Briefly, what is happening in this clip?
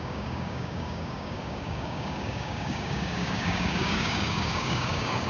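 City bus driving past close by.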